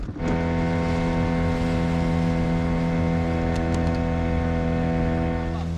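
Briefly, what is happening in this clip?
A small wooden fishing boat's motor running steadily under way, a low even note with many overtones.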